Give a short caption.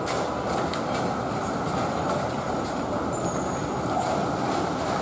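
Melbourne trams running on wet street track, with road traffic: a steady rumble and hiss.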